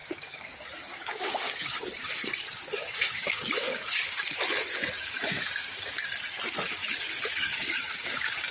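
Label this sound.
sluice water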